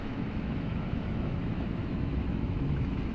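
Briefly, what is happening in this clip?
Vespa Sprint S scooter being ridden through city traffic: its engine runs under way beneath a steady rush of road and wind noise, with other motorcycles and cars around it.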